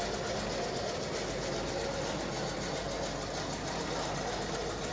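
Mamod live-steam engine driving a Meccano locomotive, running with a fast, even beat of strokes, several a second, over a steady hiss.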